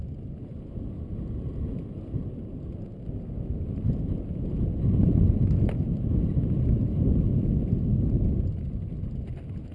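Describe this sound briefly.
Mountain bike descending a rough dirt downhill track, with steady wind rush on the camera microphone, tyres on loose dirt and a few sharp knocks as the bike rattles over bumps.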